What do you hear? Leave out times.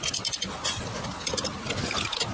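Hand woodworking: wooden pieces and hand tools being handled, giving irregular light clicks and taps in short clusters over a steady background hiss.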